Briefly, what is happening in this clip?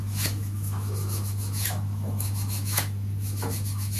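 Nail file scraping in short, faint, irregular strokes across the edge of an artificial wrap nail, filing off loose bits of tip and product. A low steady hum runs underneath.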